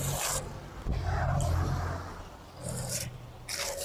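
Thin plastic carrier bags of groceries rustling as they are handled, in several short crinkly bursts, with a single knock about a second in.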